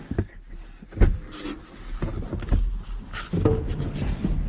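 Clicks and knocks from the cab door of a Ford Transit van being unlatched and pushed open, with one sharp thump about a second in. A steadier low rumble comes in near the end as the door stands open.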